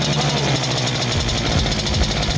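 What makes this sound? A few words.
moped engine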